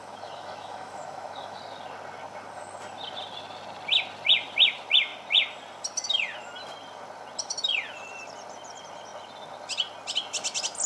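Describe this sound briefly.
Thrush singing: bursts of clear, high phrases, several built of quick runs of repeated notes.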